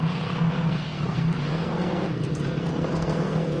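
Dirt bike engines running steadily as two motorcycles climb a rocky hill trail.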